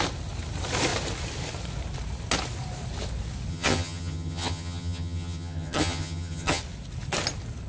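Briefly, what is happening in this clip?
Machete chopping into dry woody brush stems.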